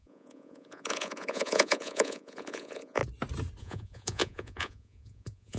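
Rapid small clicks and light metallic rattles of a socket and loose bolts being handled during dashboard disassembly, with a few sharper knocks in the second half.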